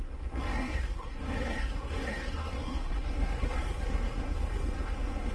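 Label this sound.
motorcycle engine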